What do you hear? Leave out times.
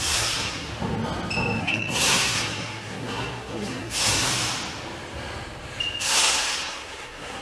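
A man breathing hard from the strain of a 500 kg sled pull.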